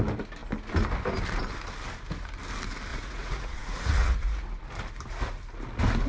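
Plastic bags and plastic wrap crinkling and rustling as trash is dug through by hand inside a metal dumpster, with a few dull thumps as cardboard boxes and foam trays are shifted.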